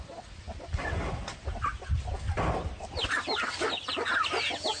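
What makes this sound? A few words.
chicken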